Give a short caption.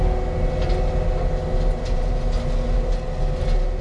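Cat compact loader running at high throttle, driving a BRX418 industrial brushcutter whose blade and heavy flywheel spin as it cuts through brush: a steady whine of several tones over a low rumble, with scattered snaps of brush being cut.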